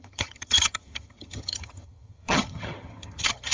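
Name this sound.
shotgun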